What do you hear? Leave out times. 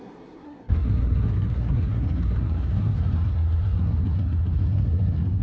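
An engine revs up in pitch, eases back and holds.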